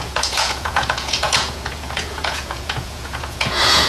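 Quick clicks and small knocks of accessories being handled and fitted back onto an AR carbine's handguard rail, thick at first and then sparser, with a short rubbing swish near the end.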